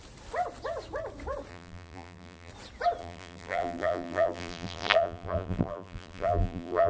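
Small dog barking in short, high yaps, a dozen or so in quick runs of up to four with brief pauses between.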